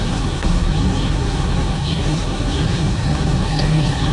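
Steady low hum inside a running car's cabin, with a single sharp click about half a second in.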